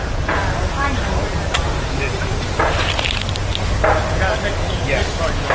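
A few light clicks and taps as muskets are handled and loaded, with faint voices in the background. No shot is fired.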